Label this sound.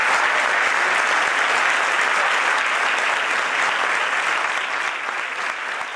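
audience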